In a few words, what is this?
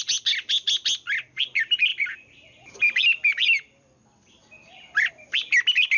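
bulbul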